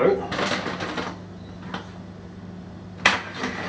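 Kitchen handling noises as a cook moves about the bench: a brief rustle about half a second in, a faint click near two seconds, and one sharp clatter a little after three seconds, over a steady low hum.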